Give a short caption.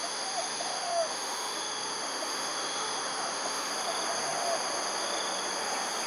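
Steady chorus of insects, a shrill drone at several high pitches, over an even background hiss, with a few faint short bird chirps.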